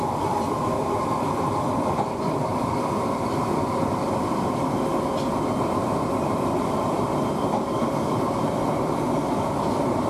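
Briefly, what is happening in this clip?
London Underground 1973 Stock train on the Piccadilly line running at speed, heard from inside the carriage.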